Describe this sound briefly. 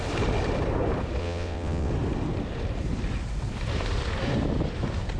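Wind buffeting the microphone at skiing speed, over the rushing scrape of ski edges carving across groomed snow, swelling and easing with each turn.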